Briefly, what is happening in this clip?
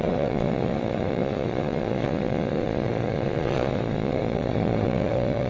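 Bugatti Veyron's quad-turbo W16 engine running steadily under tyre and road noise, heard from inside the cabin while driving.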